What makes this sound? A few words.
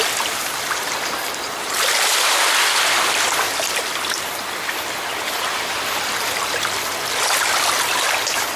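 river water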